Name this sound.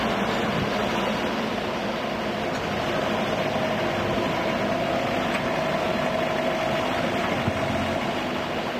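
forklift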